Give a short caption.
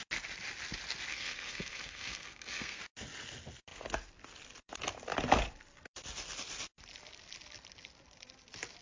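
Plastic crinkling and rustling as gloved hands handle disposable plastic gloves and plastic packaging. The sound stops and starts abruptly many times.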